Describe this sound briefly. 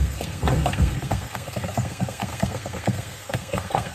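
Wire balloon whisk beating a creamy batter of butter, sugar and yogurt in a stainless steel bowl: rapid, steady strokes of wires clattering and scraping against the metal.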